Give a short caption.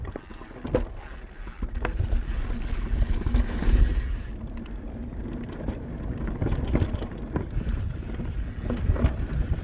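Mountain bike ridden fast down a rough dirt trail, heard from a bike-mounted action camera: a steady rumble and rattle of tyres and bike over the ground, with wind on the microphone.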